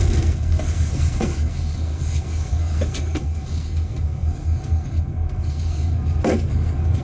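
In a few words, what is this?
gondola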